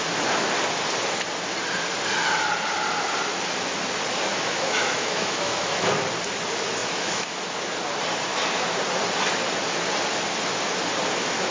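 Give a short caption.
Steady rush of running water, with a few faint knocks of handling on the board.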